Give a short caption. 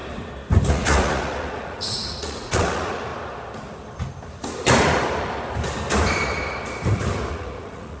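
Squash rally.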